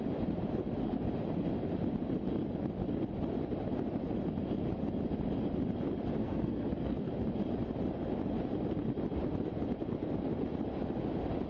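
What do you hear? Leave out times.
A car cruising at highway speed: a steady, low rumble of wind, tyre and engine noise that holds even throughout.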